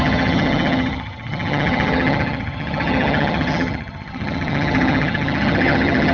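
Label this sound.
fishing reel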